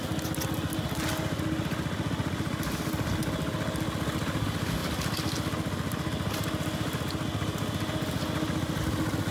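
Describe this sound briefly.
A small engine driving a water pump runs with a steady drone, while dry branches crackle and snap now and then as brush is dragged off a pile.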